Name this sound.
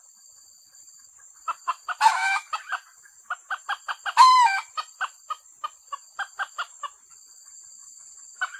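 junglefowl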